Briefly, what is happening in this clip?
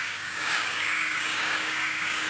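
Workshop vacuum running, sucking sawdust off a bandsaw's steel table through a brush nozzle.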